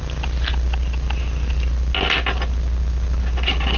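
Small metallic clicks and clinks from tiny watch screws and tools being handled and set down: a single click, then a quick cluster of clinks about two seconds in, and one more near the end, over a steady low hum.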